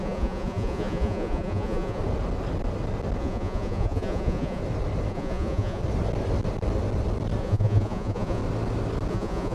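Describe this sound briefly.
Honda CBR125R's single-cylinder four-stroke engine accelerating through the gears.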